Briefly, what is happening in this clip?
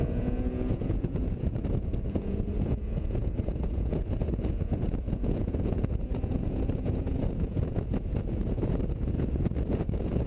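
Honda S2000's four-cylinder engine heard from inside the cabin, first running at low revs while the car rolls along.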